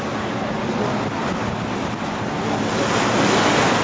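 Wind buffeting the microphone and water rushing past a moving boat, with a faint steady hum. The rushing gets louder about two and a half seconds in.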